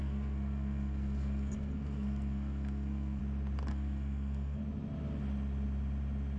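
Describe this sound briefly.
Excavator's diesel engine running steadily under load, heard from inside the cab, with hydraulics whining on and off as the boom works.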